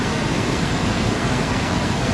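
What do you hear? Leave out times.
Steady rush of a 2021 Honda Passport's climate-control fan heard inside the cabin.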